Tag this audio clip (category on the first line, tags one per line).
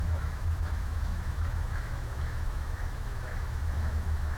Soundscapes > Nature
alice-holt-forest
phenological-recording
soundscape
nature
natural-soundscape
meadow
raspberry-pi
field-recording